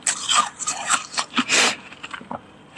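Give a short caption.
Crunching of thick, powdery freezer frost: quick runs of sharp crunches with short pauses between.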